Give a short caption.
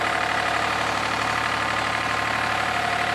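Engine of a Nordmeyer GTB-2000 track-mounted drilling rig running while the rig drives on its crawler tracks.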